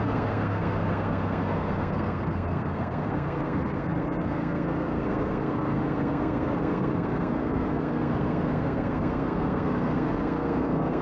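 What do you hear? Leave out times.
Royal Enfield Interceptor 650's parallel-twin engine running under way, with wind noise over the microphone.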